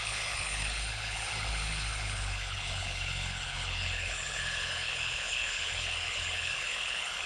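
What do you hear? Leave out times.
Electric variable-speed polisher with a wool pad buffing compound into boat gelcoat: a steady motor whine over a low rumble.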